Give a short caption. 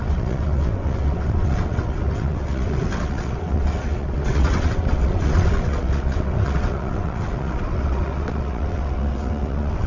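London double-decker bus running, heard from inside on the upper deck: a steady low engine and road rumble that swells a couple of times, with scattered rattles and clicks from the bodywork.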